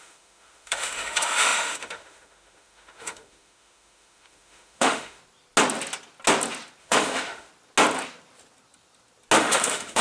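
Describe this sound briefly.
Hammer blows on a stuck screw in a CRT TV's plastic back cabinet, knocking the screw loose.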